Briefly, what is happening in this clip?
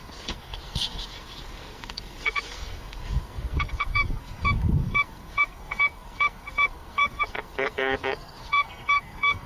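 Thracian metal detector giving short, repeated beeps as its coil passes over a heap of dug soil.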